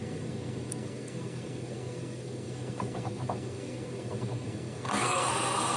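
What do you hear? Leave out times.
Steady electric hum from a milling machine.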